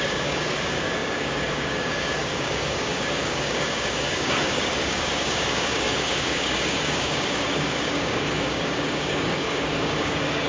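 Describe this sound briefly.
Scania OSC11 G01 11-litre six-cylinder turbo CNG engine of a Scania L113CRB bus heard from inside the cabin while the bus is driving, mixed with road noise. The engine's tone shifts a few times.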